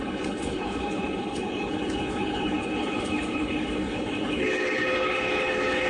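Lionel Legacy diesel locomotive's onboard sound system: a steady diesel engine rumble with light clicks. About two-thirds of the way in, a louder multi-note air horn chord starts and holds.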